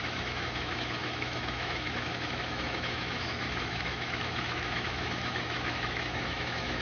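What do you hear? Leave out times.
Small water feature trickling and splashing steadily over gravel and stones, with a low steady hum underneath.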